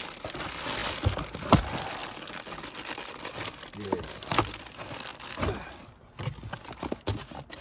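Plastic wrapping crinkling and cardboard rustling as hands dig through a box of packaged brake parts, with a few light knocks.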